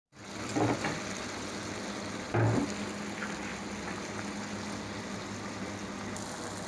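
Pan of lobia (black-eyed bean) and chicken curry simmering on a gas stove: a steady bubbling hiss after a moment's silence at the start, with a single knock about two and a half seconds in.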